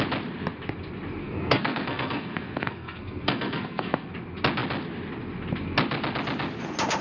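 Browning M2 .50 caliber heavy machine gun firing short bursts of a few rounds each, roughly every second and a half.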